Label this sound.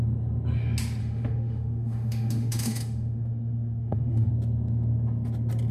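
hand tools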